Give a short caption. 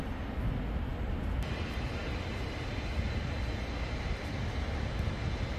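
Steady low rumble of city street noise: traffic and engine drone with no clear single source.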